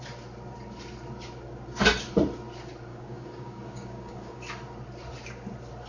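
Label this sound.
mixing bowl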